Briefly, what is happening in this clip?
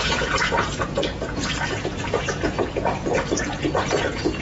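Limoncello being poured from a plastic container through a plastic funnel into a glass bottle: a faint trickling and splashing of liquid.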